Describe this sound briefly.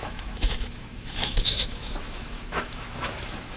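Handling noise of a camera being carried and covered: scattered, irregular rustles and light knocks over a low hum.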